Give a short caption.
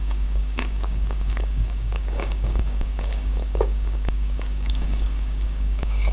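Close-miked crunching and chewing of dry pieces of edible clay pressed into cookie shapes, in scattered bites, over a steady low electrical hum.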